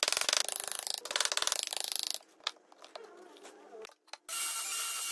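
Very rapid tapping, many strikes a second, of a mallet driving a chisel to chop out a mortise in a hardwood leg. It stops about two seconds in, leaving a few scattered clicks. From about four seconds in, a steady hiss with a faint whine takes over.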